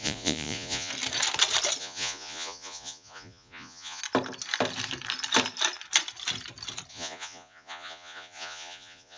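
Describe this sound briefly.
Two puppies eating dry kibble from a stainless steel bowl: a rapid, uneven run of crunching and clicking as teeth and food knock against the metal.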